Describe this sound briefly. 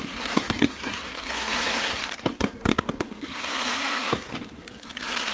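Daylight fireworks display: a rapid, continuous string of sharp bangs from shells bursting overhead.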